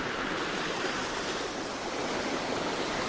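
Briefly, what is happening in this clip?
Gentle sea waves breaking on the shore.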